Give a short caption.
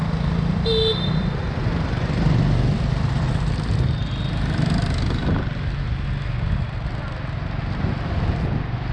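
Riding a motorbike through city street traffic: a steady low rumble of wind buffeting the microphone and engine noise, with other vehicles around.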